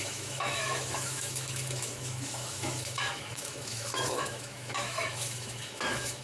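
A metal spatula scraping and turning battered pieces in a non-stick wok that is frying without oil: about seven short scrapes over a light sizzle, with a steady low hum underneath.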